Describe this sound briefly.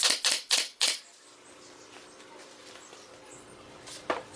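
SOYI pneumatic nail gun firing nails into MDF panels.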